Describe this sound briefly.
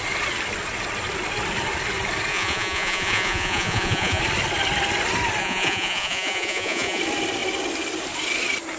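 Traxxas TRX-4 RC crawler's electric motor and geared drivetrain whining, rising and falling in pitch with the throttle, over the steady rush of a shallow rocky creek as the truck drives through the water.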